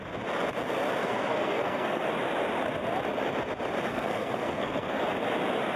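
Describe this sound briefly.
Steady rush of wind on the microphone mixed with breaking ocean surf.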